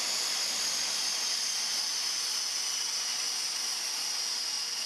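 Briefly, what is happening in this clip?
Aircraft turbine engine at the stand, a steady high-pitched whine over a rushing hiss.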